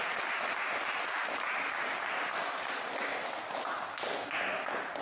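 A group of people clapping in applause, dying down into a few separate claps near the end.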